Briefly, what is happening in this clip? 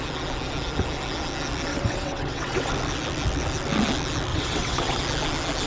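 Outboard motor running steadily at trolling speed, a low even hum, with water churning in its prop wash and a few small knocks.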